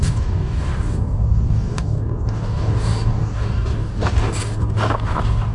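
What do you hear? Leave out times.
Radio-controlled scale rock crawler climbing over rocks: tires and chassis scraping and clicking against the stone.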